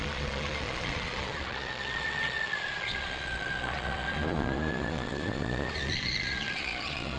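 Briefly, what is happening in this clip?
Electric go-kart at racing pace: a high motor whine that falls in pitch as the kart slows and climbs back as it speeds up, several times over, above a constant rumble of tyres and chassis.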